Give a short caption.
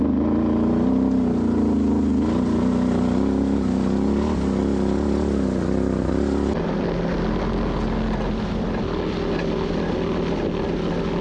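Can-Am Renegade X mr 1000R ATV's V-twin engine running hard and revving up and down as it ploughs through a flooded, muddy trail, with water splashing around the machine.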